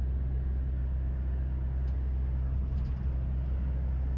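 Lorry's diesel engine running at steady speed, heard from inside the cab: a steady low drone with road noise over it.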